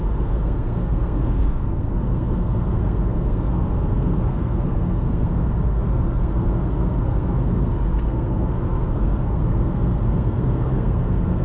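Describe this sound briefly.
Car driving on city streets: steady low rumble of engine and road noise.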